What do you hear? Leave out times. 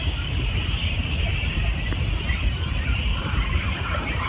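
Geese and black swans calling: many short honks and squeaky notes scattered throughout, over a steady low rumble.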